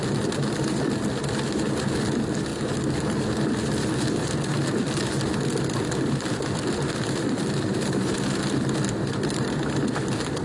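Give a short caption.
Heavy rain drumming on a car's roof and windshield, heard from inside the cabin as a dense, constant patter of drops.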